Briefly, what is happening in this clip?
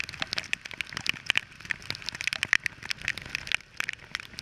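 Heavy rain striking a motorcycle-mounted camera, a dense irregular crackle of drop hits.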